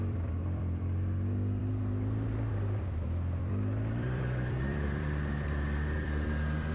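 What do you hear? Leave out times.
Polaris RZR S 800's twin-cylinder engine running while driving, its pitch rising and falling as the throttle changes.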